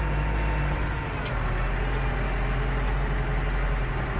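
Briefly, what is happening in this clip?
Tractor engine running steadily under load while its front loader pushes grain.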